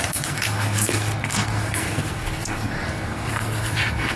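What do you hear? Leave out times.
Plastic packaging crinkling and rustling as small merchandise items are handled.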